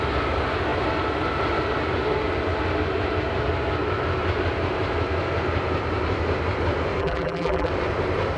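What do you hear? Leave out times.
Passenger train passing close, its carriages rumbling on the rails.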